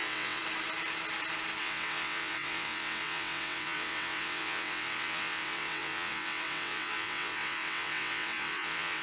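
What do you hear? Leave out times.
Motor-driven cutter of a rose engine lathe spinning steadily as it cuts a deeper pass into a wooden workpiece, a constant high whine with a faint steady hum beneath.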